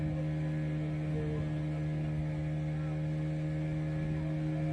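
Boat engine running steadily at constant revs, a continuous low drone with an unchanging pitch.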